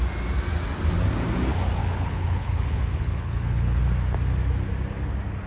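A car driving past over the road, its tyre noise swelling and then fading in the first half, over a steady low rumble.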